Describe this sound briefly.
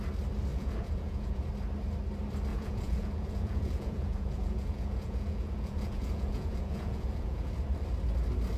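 Steady low rumble of a V/Line N class diesel locomotive running at speed, heard from the cab.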